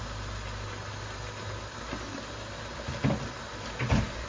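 Two short knocks of kitchenware being handled, the second louder, over a faint steady low hum.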